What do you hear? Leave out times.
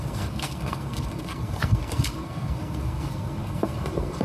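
Hands working potting soil in a plastic planter: soft rustling and a few sharp ticks.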